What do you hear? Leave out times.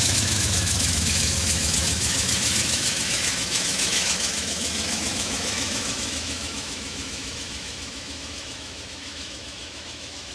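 Amtrak Pacific Surfliner train with a P42DC diesel locomotive pulling out.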